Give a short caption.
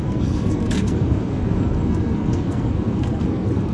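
Steady low rumble inside a car's cabin with the engine running, with a few faint ticks and rustles of food packaging.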